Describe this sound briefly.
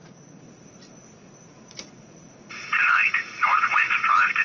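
Bearcat 101 scanner radio scanning with its audio squelched: faint hiss and a thin steady high whine.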